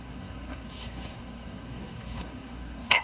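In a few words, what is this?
pet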